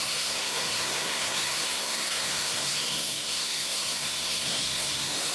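Steady hiss of steam escaping from 1881 Baldwin steam locomotive No. 340, venting low around its cylinders.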